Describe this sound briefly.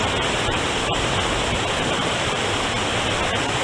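River water rushing steadily over a shallow, rocky riffle of whitewater.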